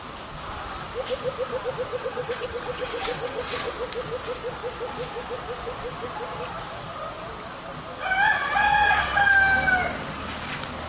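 A rooster crowing once, a single call of about two seconds that falls slightly in pitch near the end. Before it comes a fast run of low pulses, about seven a second, that fades over some five seconds.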